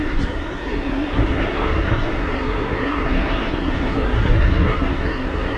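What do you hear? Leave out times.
Airbus Helicopters AS365 Dauphin's twin turboshaft engines running on the ground with a steady turbine whine over a low rumble.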